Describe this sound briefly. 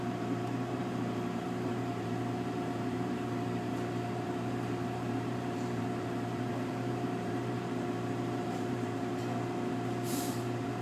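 Sand-blast cabinet equipment running: a steady motor drone with a hum.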